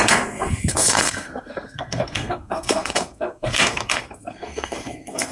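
Wooden chicken-run door with wire mesh being unlatched and opened: a string of irregular knocks and rattles of wood and metal, with hens clucking.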